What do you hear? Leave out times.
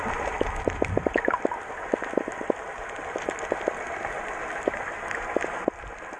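Underwater sound on a coral reef: scattered sharp clicks and crackles over a steady hiss, heard through a camera housing.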